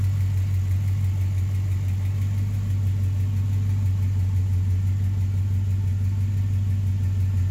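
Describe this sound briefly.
A 1965 Mustang's 289 V8, running on Fitech Go Street EFI, idles steadily.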